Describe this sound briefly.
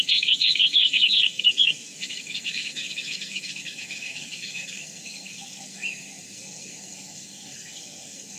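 Early-morning birds in riverside bush chirping and calling in short scattered notes.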